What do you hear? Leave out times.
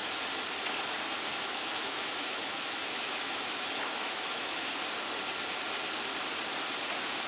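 Single-facer corrugated cardboard machine line running: a steady, even mechanical drone with a faint constant whine.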